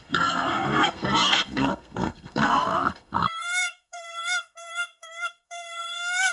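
Wild boar grunting in a quick run of rough, noisy bursts, then a series of about nine short, clear, high squeaky calls, one of them longer.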